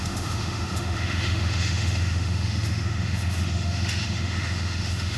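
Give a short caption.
Freight train of tank cars rolling past: a steady low rumble of wheels on the rails.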